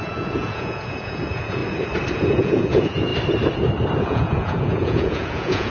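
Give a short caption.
An NYC subway M train of R160 cars pulling out of an elevated station and rolling away. The wheels rumble and click over the rail joints.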